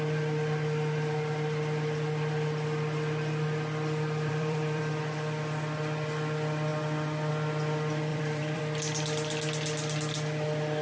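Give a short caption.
A steady hum with several held pitches runs throughout.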